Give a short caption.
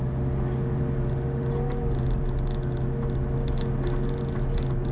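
Hitachi ZX48U mini excavator's diesel engine running steadily under load with a steady whine above its low hum, heard from the operator's seat while the arm digs and swings. Scattered light clicks and scrapes sound over it.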